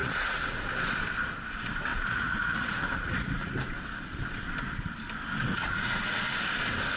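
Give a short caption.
Ice canoe moving on the river: wind on the microphone and water noise with scattered knocks, over a steady high-pitched hum.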